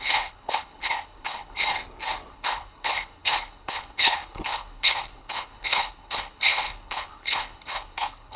Sound effects > Objects / House appliances
CHAINMvmt-Blue Snowball Microphone, CU Chains, Jumping Out of Ceramic Bowl Nicholas Judy TDC
Chain jumps out of a ceramic bowl.